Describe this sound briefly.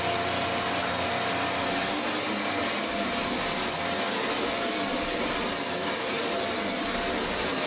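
Upright vacuum cleaner running steadily on a rug.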